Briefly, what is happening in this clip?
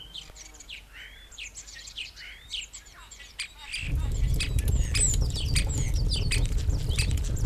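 Songbirds chirping throughout.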